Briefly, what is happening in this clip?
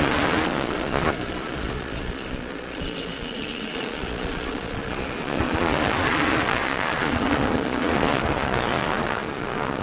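Electric indoor go-kart racing heard from the driver's helmet: the kart's motor whine wavering with speed under heavy wind and tyre rush, with several short tyre squeals in the corners and a couple of sharp knocks.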